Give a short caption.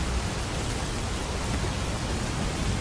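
Thunderstorm rain falling steadily as an even hiss.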